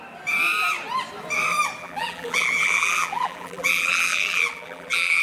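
Chimpanzees screaming: a series of loud, high-pitched screams about once a second, the agitated calling of a squabble within the group.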